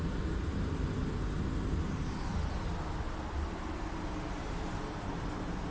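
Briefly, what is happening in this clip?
Steady mechanical roar of a paint spray booth's ventilation fans.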